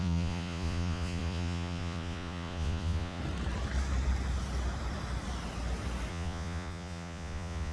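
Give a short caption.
Cars driving slowly through floodwater on a street, engines running low and steady while the tyres push through and spray the water.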